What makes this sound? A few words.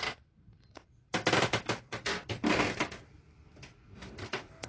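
knocks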